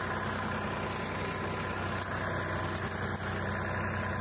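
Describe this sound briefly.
Sonalika DI-35 tractor's diesel engine running steadily at low revs while hauling a trolley heavily loaded with sugarcane.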